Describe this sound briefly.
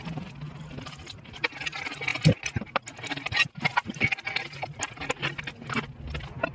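Metal parts clinking and knocking as a turbocharger's downpipe and V-band clamp are fitted by hand.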